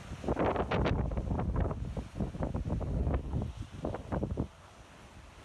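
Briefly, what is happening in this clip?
Ocean surf washing and breaking against a rocky shore, with wind buffeting the microphone in irregular low gusts.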